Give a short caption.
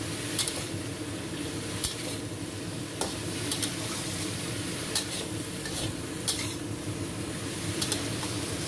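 Spatula scraping and clanking against a wok while stir-frying vegetables over a steady sizzle.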